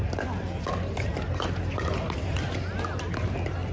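Pickleball paddles striking the plastic ball in play: about eight sharp pops at irregular intervals, some louder and some fainter.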